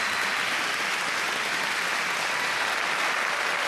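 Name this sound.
crowd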